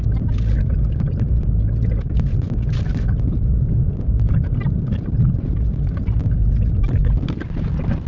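Deep rumbling road and engine noise inside a moving car's cabin, picked up by a dashcam, with many scattered short clicks.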